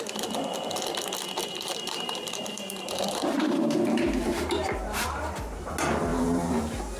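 Foil seasoning sachet crinkling as it is shaken and squeezed empty over the kettle, for about the first half. Then a few sharp taps, the loudest about two-thirds of the way through.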